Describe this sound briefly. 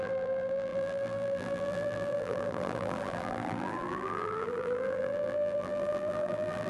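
Air-raid-style warning siren wailing.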